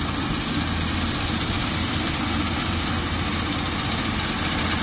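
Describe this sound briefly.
Yanmar AW70GV combine harvester's diesel engine running steadily while harvesting rice, with a continuous hiss over the engine hum.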